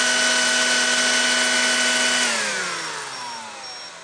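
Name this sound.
vacuum cleaner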